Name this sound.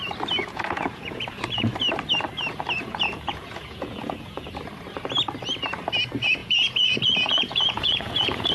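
duckling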